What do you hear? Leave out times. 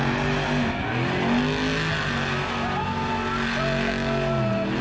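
Monster truck engines running loud and revving, their pitch rising and falling several times.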